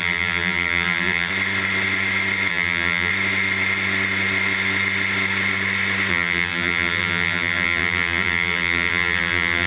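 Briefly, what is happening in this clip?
Homebuilt experimental ultralight aircraft's engine and propeller droning in flight, heard from inside the enclosed cockpit, holding a steady pitch throughout.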